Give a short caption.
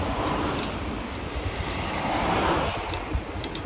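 Outdoor ambience by the sea: wind rumbling on the microphone.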